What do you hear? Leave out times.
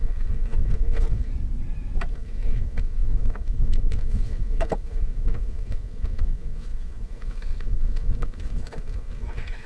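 Wind buffeting the microphone in an uneven low rumble, with scattered clicks and scrapes from a stick twisting a fence's wire brace tight around a post.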